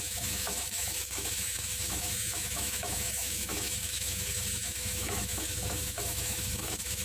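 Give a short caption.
Chopped nendran banana sizzling as it fries in ghee in a nonstick pan, with a steady sizzle and the light scraping ticks of a wooden spatula stirring the pieces.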